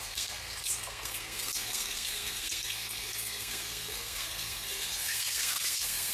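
Water running from a bathroom sink tap into the basin, with splashing from hands in the stream; it grows louder about five and a half seconds in and stops shortly before the end as the tap is shut off.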